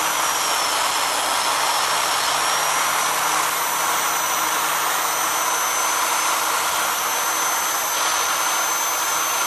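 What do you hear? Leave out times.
Electric angle grinder running steadily with a high whine, its disc grinding the edge of a polyurethane horseshoe to trim its outline to just outside the marked line.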